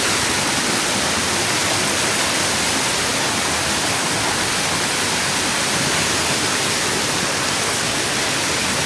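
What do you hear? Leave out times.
Rushing mountain stream running over rocks and small cascades: a steady, loud rush of white water.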